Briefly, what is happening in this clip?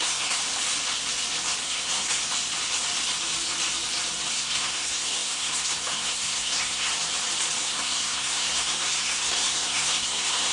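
Chicken thighs sizzling in a skillet, frying in their own rendered fat with no added oil: a steady hiss with fine crackling.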